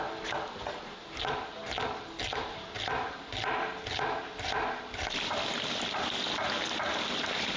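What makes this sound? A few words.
knife chopping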